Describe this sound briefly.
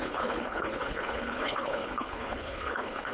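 Bicycle rolling over a rough gravel trail.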